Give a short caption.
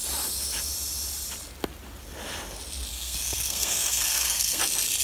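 Puff adder hissing defensively, agitated by someone close to its enclosure glass.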